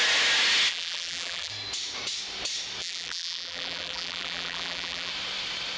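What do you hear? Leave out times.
Aircraft carrier's hydraulic arresting gear engine taking an arrestment.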